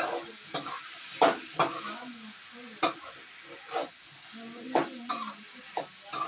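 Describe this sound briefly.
Metal spatula scraping and clinking against an aluminium kadai as potato pieces with onion and tomato are stirred and fried, over a steady sizzle. The strokes come at irregular intervals.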